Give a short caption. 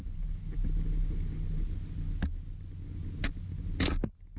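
Low rumble of handling and wind noise on a handheld camera's microphone, with scattered knocks and scrapes as the camera is moved close over the clay.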